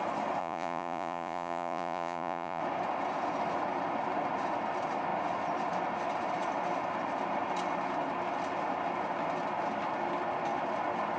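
Electric potter's wheel running steadily at speed as a wet clay cylinder is thrown on it, an even machine noise with a faint steady hum.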